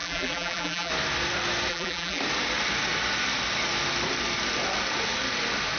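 Steady noise of a large workshop hall with faint voices in the background. About two and a half seconds in comes one short knock as the folded cardboard structure collapses onto the concrete floor.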